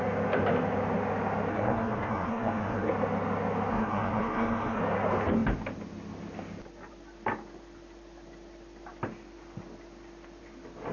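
Hot-air fan oven running with a steady hum while a metal baking tray is pushed into it, then a clatter of the tray and the oven door being shut about five and a half seconds in. The hum drops away after that, leaving a few light knocks and clicks.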